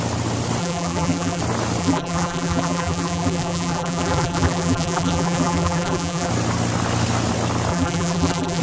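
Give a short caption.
Passenger boat's engine running steadily with a low hum.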